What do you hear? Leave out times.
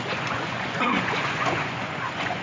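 Seaside wind and the wash of the sea, with wind buffeting the microphone.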